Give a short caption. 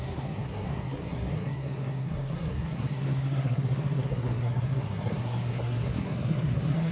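Chiltern Railways train of Mark 3 coaches rolling past at low speed, wheels on rails over a steady low diesel engine drone.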